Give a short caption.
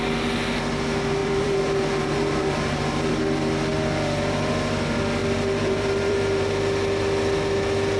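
Atta flour mill plant running: electric motors, belt drives and the bucket elevator make a steady machine hum with several held tones.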